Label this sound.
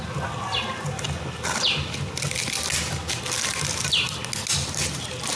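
bird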